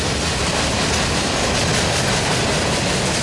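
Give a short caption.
Mixed freight cars (boxcars, tank cars, covered hoppers and autoracks) rolling past at track speed: a steady, loud noise of steel wheels running on the rails.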